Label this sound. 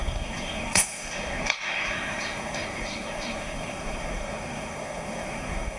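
air rifle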